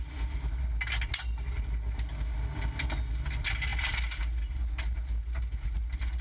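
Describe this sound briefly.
Opel Corsa B rally car at racing speed on a gravel stage, heard from inside the cabin: the engine running hard over a deep steady rumble, with gravel and stones clattering against the underbody, heaviest in two spells.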